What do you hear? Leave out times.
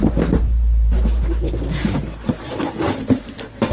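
Cardboard shipping case being opened and emptied by hand: packing tape tearing, cardboard flaps rustling and scraping, with scattered knocks as the boxes inside are handled and set down.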